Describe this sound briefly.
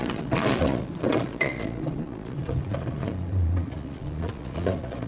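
Plastic cover of an APC Back-UPS 700 being handled and fitted back onto its case: a series of light knocks and clicks of plastic on plastic.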